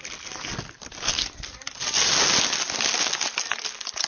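Foil helium balloon crinkling as it is squeezed and handled at the mouth. About two seconds in, a louder hiss of gas rushing through the balloon's neck lasts roughly a second as the helium is breathed in.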